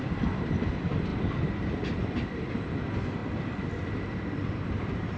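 Regional passenger train rolling across the tracks: a steady low rumble with a few sharp wheel clicks over rail joints, one at the start and two about two seconds in.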